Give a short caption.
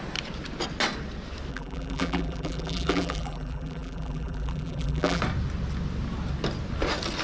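A long-nosed lighter clicking again and again, one sharp click at a time, as it is struck at a pile of dry kindling sticks and shavings in a fire stand that has not yet caught fire. A steady low rumble runs beneath.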